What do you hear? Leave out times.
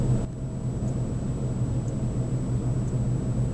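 A vehicle engine running steadily.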